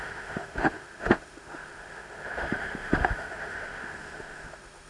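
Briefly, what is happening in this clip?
Skis hissing through soft, cut-up snow on a descent, swelling and fading with the turns.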